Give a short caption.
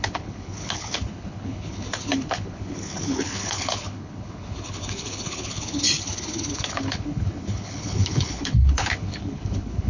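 Scattered, irregular light clicks and taps.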